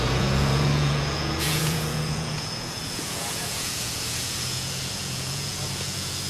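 A fire truck's engine running with a steady low hum, with a short sharp hiss about one and a half seconds in; the hum drops away shortly after, leaving a steady rushing noise.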